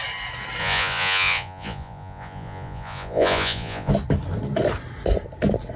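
A 1/24-scale micro RC crawler's small electric motor and gears whirring for about two seconds as it drives over rock, followed by a handful of sharp knocks and bumps over the next few seconds.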